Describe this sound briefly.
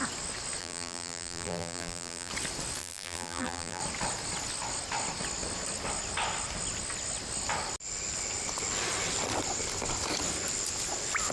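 Steady high-pitched insect chorus, with scattered light knocks and rustles of handling.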